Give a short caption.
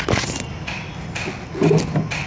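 A hand handling the metal tool box of a Swaraj 735 FE tractor: a series of light clicks and taps.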